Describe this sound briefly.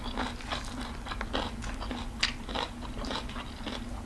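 Close-up crunching and chewing of raw vegetables and leafy greens, in many irregular crisp bites. A steady low hum runs underneath.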